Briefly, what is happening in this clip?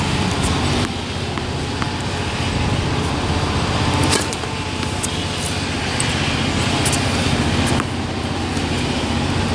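Tennis serves on an outdoor hard court.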